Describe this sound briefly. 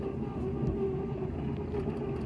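Small track-ride car running along its narrow steel rails.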